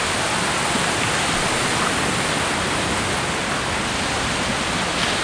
Soundscapes > Urban
WATRSurf-Gulf of Mexico Outgoing Tide from West Beach Pass into Gulf, rushing water, nearby fishermen, surf 10PM QCF Gulf Shores Alabama
Outgoing Tide from West Beach Pass into the Gulf of Mexico, summer, night. Rushing water, nearby fishermen
ambience, beach, fisherman, gulf-coast, nighttime, surf, water, waves